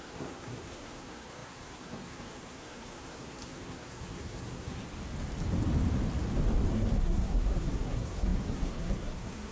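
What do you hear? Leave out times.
Heavy rain falling steadily, with thunder rumbling.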